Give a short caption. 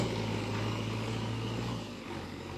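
JCB 3DX backhoe loader's diesel engine running steadily, its pitch and load changing a few times as the front loader bucket pushes and levels soil.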